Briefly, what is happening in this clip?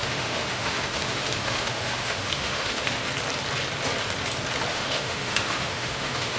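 Steady rain falling, with frequent sharp ticks of single drops striking close by.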